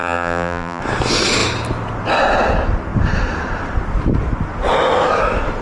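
A man breathing hard in ragged gasps, about five heavy breaths, from the effort of climbing a steep slope of loose, fine sand. A low thud comes about two-thirds of the way through.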